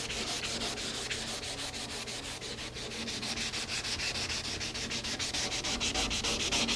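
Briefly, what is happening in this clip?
Hand wet-sanding of the painted cabinet of a 1944 Delta Unisaw with 400-grit paper and soapy water.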